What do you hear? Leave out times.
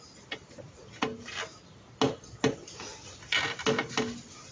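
Irregular sharp clicks and knocks as the top-mount intercooler of a Nissan Frontier D22 and its rubber intake hose are worked by hand, the metal housing and hose fitting knocking against the intake and engine parts.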